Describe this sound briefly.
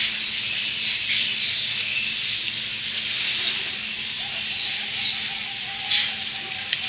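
Zebra dove (merbok) cooing.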